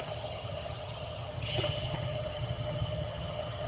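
TIG welding arc hissing in two short tack welds on a formed steel header collector. The first tack ends just after the start and the second runs for about half a second from about one and a half seconds in; each stops with a click, over a steady hum.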